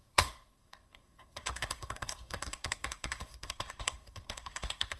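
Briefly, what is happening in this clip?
Fast typing on a computer keyboard: rapid runs of keystrokes broken by short pauses, with a few louder single key strikes standing out.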